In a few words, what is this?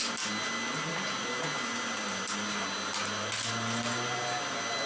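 welding arc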